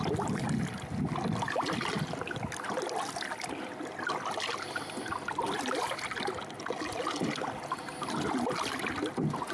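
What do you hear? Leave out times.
Water lapping and splashing against a kayak, in irregular short splashes over a steady wash.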